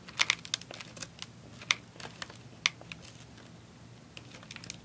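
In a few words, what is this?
sand art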